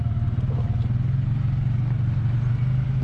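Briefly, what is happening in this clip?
Quad bike (ATV) engine running steadily while riding.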